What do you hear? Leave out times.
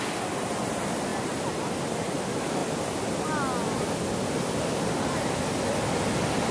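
Large ocean waves breaking and white water washing up the beach: a steady, unbroken rush of surf.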